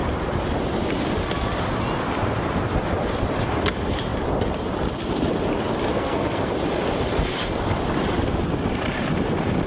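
Wind buffeting the microphone of a camera moving fast downhill, a steady low rush, with the hiss of a snowboard sliding and carving over packed snow coming and going every few seconds.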